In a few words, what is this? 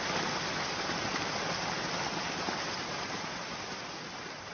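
rain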